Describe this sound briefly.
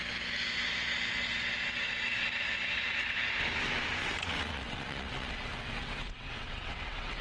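Boeing 737 jet engines (CFM56 turbofans): a departing airliner's engine roar with a high whine, fading as it climbs away.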